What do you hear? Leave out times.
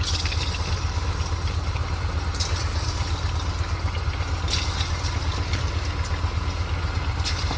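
Marinated chicken cubes deep-frying in hot oil in a karahi.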